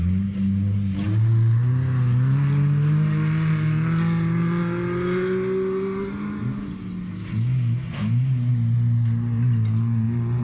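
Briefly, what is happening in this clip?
Autocross cars' engines accelerating hard on a dirt track, the engine notes climbing in pitch, dropping back at each gear change and climbing again, as several cars pass one after another.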